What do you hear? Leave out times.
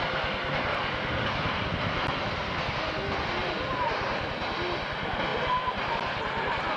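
Kettle Moraine Railway steam locomotive hissing steam in a loud, steady rush, with faint voices under it.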